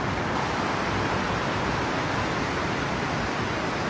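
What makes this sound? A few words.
wind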